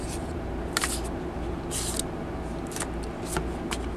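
A deck of Starseed Oracle cards being shuffled by hand, in short bursts of card-on-card rustling about once a second, the longest a little after halfway.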